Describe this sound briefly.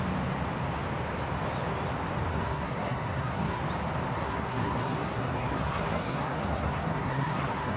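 Outdoor ambience: a steady low rumble of distant traffic, with faint high chirps of small birds now and then.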